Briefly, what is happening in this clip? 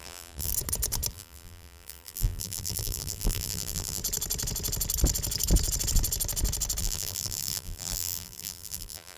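Hand tools and metal parts working a rusted exhaust clamp and pipes under a car: scattered metallic clinks, clicks and scrapes, in separate stretches that break off abruptly.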